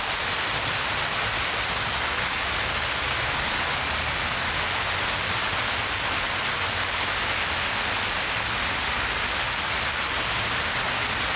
Treffpunkt Chill und Essen und Musik und typisch Welschland, französisch ist einfach sinnlich
Lausanne, Switzerland